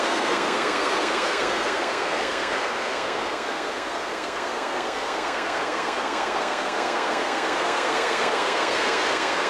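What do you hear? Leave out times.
Ocean surf breaking and washing over shallow water.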